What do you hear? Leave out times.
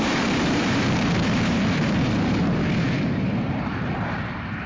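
Saab F-39E Gripen fighter's single General Electric F414 turbofan running at takeoff thrust as the jet rolls down the runway past the microphone.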